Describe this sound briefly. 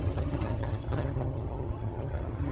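Hitachi Zaxis 110 excavator's diesel engine running under load, heard from the cab, with a hydraulic whine that comes and goes as the boom swings and the bucket digs. Three short clunks.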